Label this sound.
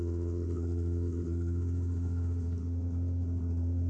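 car engine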